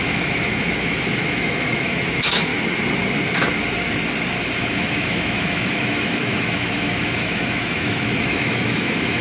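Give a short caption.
Automatic car wash heard from inside the car: cloth wash strips brushing over the windshield with steady machinery and water noise.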